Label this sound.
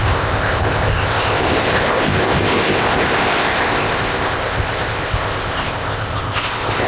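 wind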